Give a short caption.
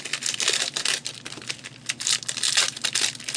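Foil trading-card packs being torn open one after another, the wrappers crinkling, in irregular short bursts.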